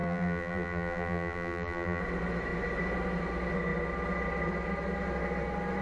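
Deutz 6206 tractor's air-cooled diesel engine running steadily under load while mowing grass with a Fella mower, heard from the driver's seat, with a thin steady whine above the engine note.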